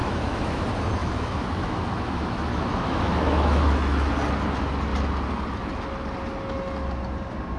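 Street traffic noise: a steady rumble of engines and tyres, with a deep vehicle rumble swelling louder about three and a half seconds in and then fading.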